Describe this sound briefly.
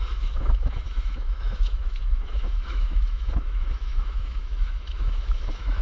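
Wind buffeting the microphone as a low, steady rumble, with water splashing and slapping around a stand-up paddleboard and its paddle.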